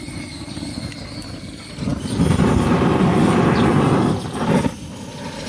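Wind buffeting the microphone: a steady low rush that swells into a loud, uneven rumble about one and a half seconds in and drops back about three seconds later.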